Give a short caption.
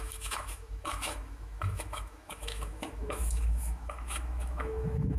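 Hand handling crumbly white lumps in a plastic bowl, giving irregular crackling and clicking over a low rumble.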